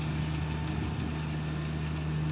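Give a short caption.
The small engine of a ride-on rice transplanter running steadily as it plants seedlings in a flooded paddy.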